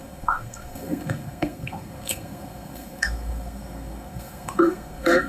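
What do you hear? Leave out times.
A small wire whisk clinking and tapping against a glass bowl while a milky mixture is stirred.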